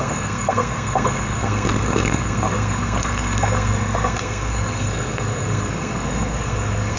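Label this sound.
cleat stomp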